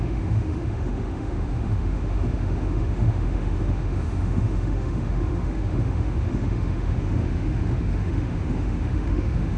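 Steady low rumble of a car driving, its road and engine noise heard from inside the cabin on a slushy, snow-covered road.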